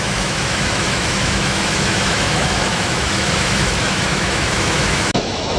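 Hurricane wind and heavy rain: a steady rushing noise with deep low buffeting of the wind on the microphone. About five seconds in it switches abruptly to another recording of the same kind of storm noise.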